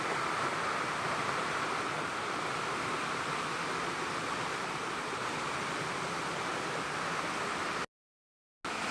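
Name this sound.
waterfall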